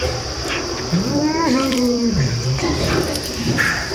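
A cat gives one drawn-out call of just over a second, rising in pitch, holding, then sliding down, over faint clicks of a tabby kitten chewing its food.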